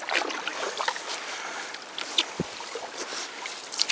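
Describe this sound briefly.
Water splashing and lapping against the side of a canoe under way, coming in irregular swells, with a few sharp knocks on the hull.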